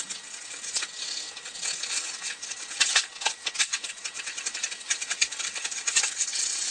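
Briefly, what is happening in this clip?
Hand filing on walnut, heard as scraping strokes in stretches, mixed with frequent sharp clicks and knocks of wooden stool parts being handled and pushed together.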